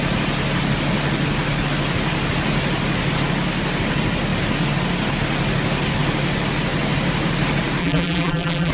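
Concrete pump truck's diesel engine running steadily, a constant low hum under a broad even noise.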